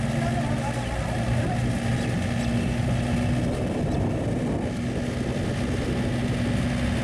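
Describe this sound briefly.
Yanmar tractor's diesel engine running steadily under load as the tractor churns on steel cage wheels through thick paddy mud, puddling the field.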